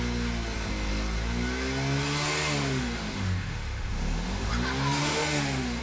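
Bajaj Platina motorcycle's single-cylinder four-stroke engine revved hard by throttle twists, its pitch climbing and dropping back repeatedly, with the highest revs about two and five seconds in.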